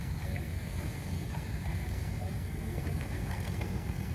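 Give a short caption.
Steam traction engine running, a steady low mechanical rumble with faint light clicks over it.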